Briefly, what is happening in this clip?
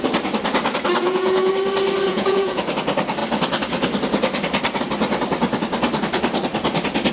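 LMS Black Five 4-6-0 steam locomotive approaching.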